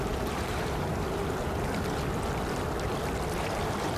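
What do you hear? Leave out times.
Distant jet engine rumble from a Boeing 737-800's CFM56-7B turbofans at low power after touchdown, fading slowly as the airliner slows and turns off the runway.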